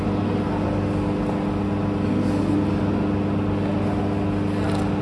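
Electric pottery wheel running, a steady motor hum with a few fixed tones over an even whirring noise.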